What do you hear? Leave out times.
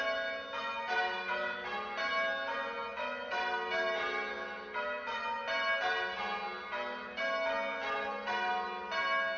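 Church bells rung in changes: the bells strike one after another in quick succession, a steady, even rhythm of ringing strokes with no pause.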